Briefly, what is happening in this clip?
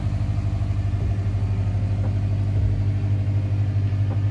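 2012 Subaru WRX STI's turbocharged 2.5-litre flat-four (EJ257) idling steadily.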